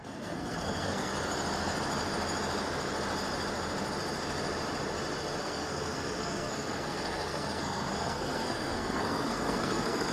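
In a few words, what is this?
power tool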